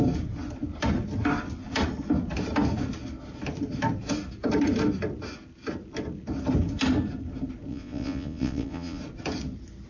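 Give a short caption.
Fabric rustling and rubbing close to the microphone, with irregular sharp clicks and knocks of hands working on fittings overhead.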